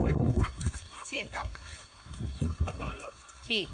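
A dog giving three or four short whines and yips that rise and fall in pitch. A loud rushing noise fills the first half-second.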